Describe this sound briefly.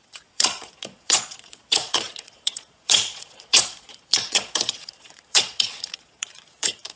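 Clear slime with plastic charms being squeezed, poked and pressed by hand, giving sharp, irregular pops and clicks.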